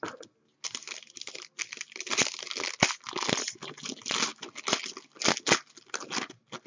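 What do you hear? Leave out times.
Hands tearing and opening a sealed cardboard trading-card box, with crinkling, tearing and crackling of the wrapping and cardboard.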